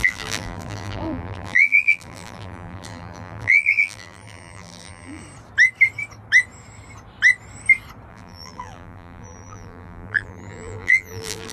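An animal's short, high-pitched chirping calls, each a quick rising note, coming singly and in runs of two or three with pauses of a second or more between.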